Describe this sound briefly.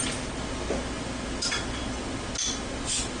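Off-mic clatter of someone fetching a bottle of beer: about half a dozen scattered knocks and clinks of glass and cupboard-type handling, with a short hiss in between, over a steady low hum.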